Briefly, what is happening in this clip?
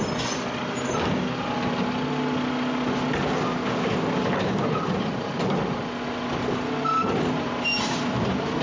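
Mack LR garbage truck's engine running as it creeps along the curb, with frequent clanks and rattles and short high squeals and hisses from its air brakes.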